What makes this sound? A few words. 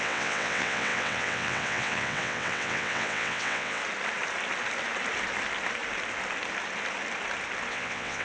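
crowd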